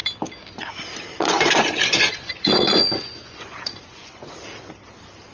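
Metallic clinking and clattering of hard objects being handled: a few sharp clicks, then two louder bursts of clatter with a brief metallic ring about one and a half and two and a half seconds in.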